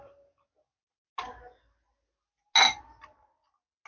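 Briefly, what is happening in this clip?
Close-up mukbang eating sounds: irregular sharp clicks and smacks of chewing dried salted fish and of a spoon and fingers against ceramic plates.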